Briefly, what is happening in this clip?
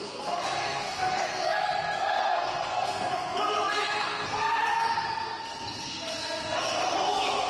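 Basketball being dribbled on a hardwood gym floor during play, with voices of players and onlookers, all echoing in a large hall.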